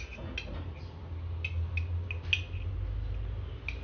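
A metal spoon clinking against a glass spice jar while ground spice is scooped out: about half a dozen light, sharp clinks at uneven intervals. A low steady hum runs underneath.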